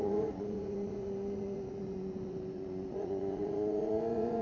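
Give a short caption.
1992 Honda CBR250RR's inline-four engine through an aftermarket Musarri exhaust, ridden in traffic.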